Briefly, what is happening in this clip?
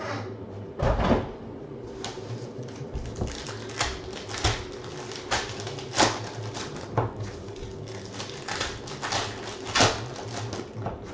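Hands handling trading-card boxes, card stacks and foil wrapper packs: irregular clicks, taps and crinkles of cardboard and foil, over a faint steady hum.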